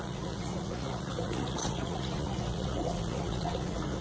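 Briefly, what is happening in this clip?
Swimming pool pump running steadily: a constant low hum with water trickling through the filter.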